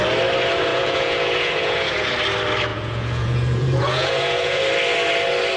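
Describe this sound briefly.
Steam locomotive chime whistle sounding in long blasts, several tones at once, each new blast sliding slightly up in pitch as it starts, with a hiss and a low rumble beneath.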